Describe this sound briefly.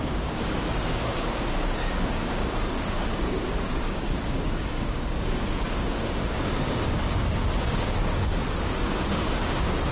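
Steady rush of wind and sea along a moving ship at sea.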